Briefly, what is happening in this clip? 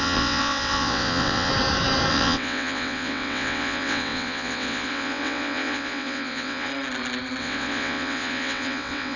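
Walkera Furious 320 quadcopter's brushless motors and propellers whining in flight, the pitch wavering up and down with throttle.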